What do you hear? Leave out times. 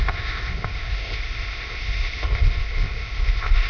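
Windsurfer under sail through choppy surf: wind buffeting the boom-mounted camera in an uneven low rumble, with water splashing and chop slapping the board in irregular knocks.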